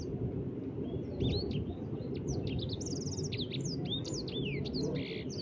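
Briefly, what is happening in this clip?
Small caged songbird singing.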